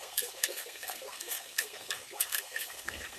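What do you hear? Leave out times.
Chickens clucking.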